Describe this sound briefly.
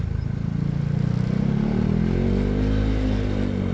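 Motorcycle engine running while being ridden, its pitch rising and falling several times as the throttle opens and closes.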